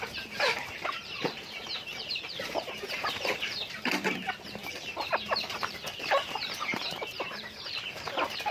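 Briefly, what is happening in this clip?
A flock of chickens clucking continually as they feed. The calls are short and overlapping.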